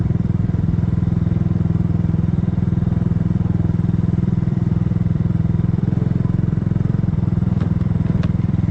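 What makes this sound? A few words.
scooter engine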